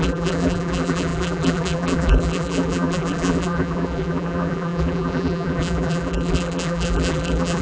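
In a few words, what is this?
charcoal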